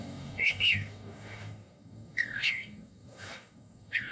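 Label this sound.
magpie-robin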